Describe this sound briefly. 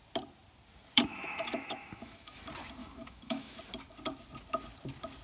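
A screwdriver working the screw terminals of a doorbell transformer while a doorbell wire is fastened under them: irregular light clicks, scrapes and rustling of the wire.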